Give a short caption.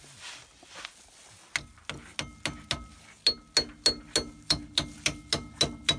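Hammer tapping a new metal dust cap onto the rear wheel hub of a Peugeot 2008.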